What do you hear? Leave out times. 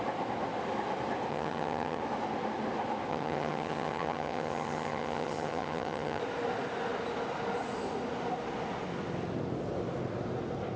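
Electric multiple-unit commuter train running past on a curved track: a steady rumble of wheels on rail, with a hum that slowly drops in pitch.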